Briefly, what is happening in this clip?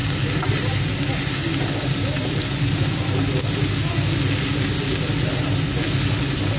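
Chicken strips and sliced red onion sizzling steadily in a hot griddle pan, with a steady low hum underneath and a few faint ticks.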